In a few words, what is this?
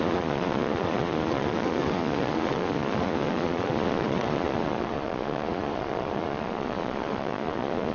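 stream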